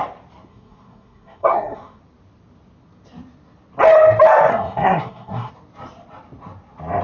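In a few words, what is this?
dog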